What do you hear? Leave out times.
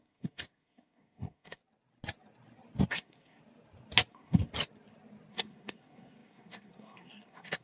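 Hands in thin plastic gloves kneading dough in a bowl.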